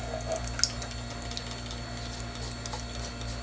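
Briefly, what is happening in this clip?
Thick canned cream poured into a pan of creamy sauce and stirred in, giving faint wet sounds and scattered small clicks over a steady electrical hum.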